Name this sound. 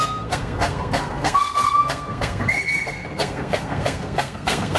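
steam engine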